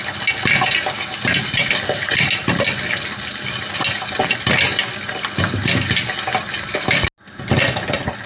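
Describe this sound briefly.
Popcorn kernels popping in hot oil in a lidded pan.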